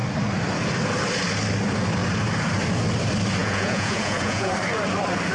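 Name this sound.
turboprop aircraft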